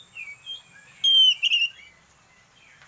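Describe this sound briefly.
Oriental magpie-robin (kacer) singing loudly in bouts of rapid, varied whistles and chattering trills.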